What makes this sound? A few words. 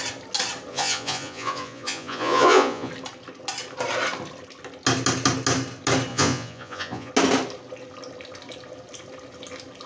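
ladle stirring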